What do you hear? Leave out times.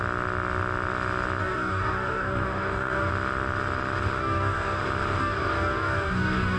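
Motorcycle engine running under way, its pitch sliding up and down as it speeds up and slows.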